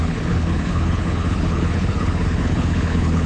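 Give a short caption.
Honda CBR1000RR inline-four engine idling steadily through a TSR aftermarket muffler.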